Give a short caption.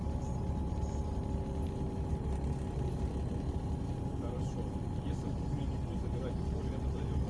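Car cabin noise while riding in slow traffic: a steady low road and engine rumble with a faint steady hum over it.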